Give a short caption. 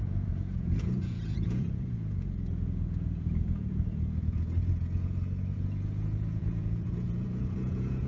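Turbocharged Subaru Justy engine heard from inside the cabin while driving.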